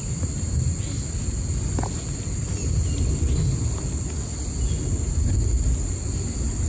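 Steady chorus of insects: a constant, high-pitched shrill that never breaks, heard faintly over a low rumble.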